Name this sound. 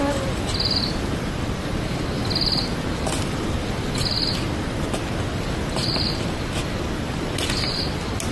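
insect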